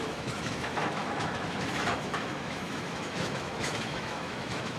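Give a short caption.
Empty log wagons of a freight train rolling past close by: a steady rumble of steel wheels on the rails, with irregular clicks and clanks from the wheels and wagons and a couple of brief squeals.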